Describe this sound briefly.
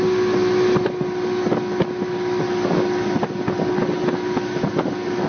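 A Robalo R227 boat's outboard engine running at a steady speed on the water.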